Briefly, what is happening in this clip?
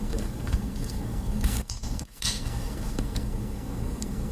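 Victorinox Compact (1.3405) Swiss Army knife being handled, its metal tools giving irregular clicks and scrapes, over a steady low rumble.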